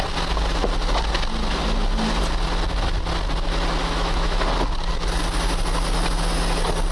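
4x4 vehicle driving slowly along a rough dirt trail: steady engine and tyre noise with a heavy low wind rumble on the microphone.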